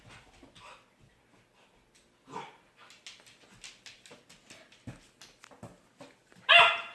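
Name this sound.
dog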